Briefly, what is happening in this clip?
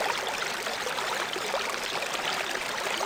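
Steady, unchanging sound of running water, like a stream, with nothing below a low-mid cutoff. It serves as the masking background of a subliminal audio track.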